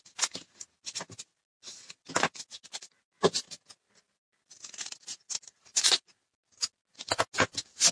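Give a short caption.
Sheet of coloured paper being folded and creased by hand: irregular rustling and crinkling, with a few sharper crackles as folds are pressed down.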